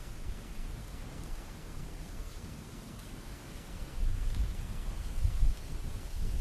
Interkultureller Garten Golgi-Park, Dresden, Deutschland - (431) Security tape rustling on a wind
Recording of a security tape rustling on a wind.
recorded with Sony D100
sound posted by Katarzyna Trzeciak